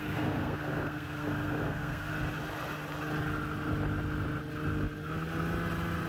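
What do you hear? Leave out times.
Snowmobile engine running as the sled travels.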